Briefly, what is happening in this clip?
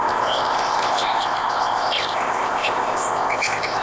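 Small songbirds chirping in short, scattered high notes over a steady background hum, with a few brief sharp ticks.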